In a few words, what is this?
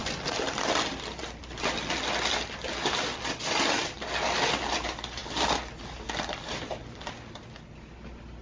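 parchment paper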